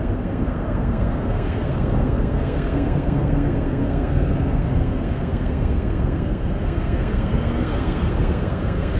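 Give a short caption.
City street traffic.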